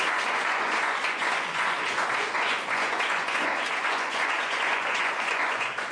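Audience applauding: many people clapping steadily, the applause tailing off near the end.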